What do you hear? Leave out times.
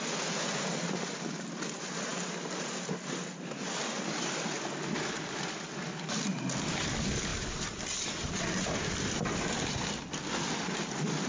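Steady rushing outdoor noise with irregular rustles and knocks of rubbish being handled and sorted.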